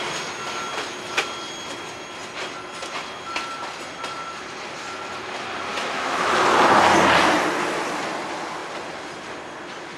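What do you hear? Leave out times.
Container wagons rolling slowly over rail joints and points behind a shunting locomotive: wheels clicking irregularly.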